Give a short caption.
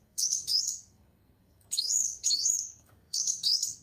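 Female kolibri wulung, a sunbird, singing in a cage.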